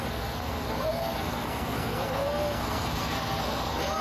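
Steady low engine hum, with faint distant voices.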